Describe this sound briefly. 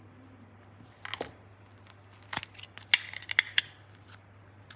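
Plastic popsicle-shaped slime containers handled over a glass dish: scattered clicks and taps of hard plastic.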